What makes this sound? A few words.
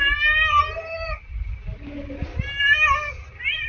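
cat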